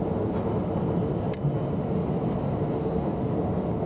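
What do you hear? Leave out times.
JR Shonan Shinjuku Line electric commuter train running, heard inside the carriage: a steady rumble of wheels on rails with a constant hum and occasional light clicks.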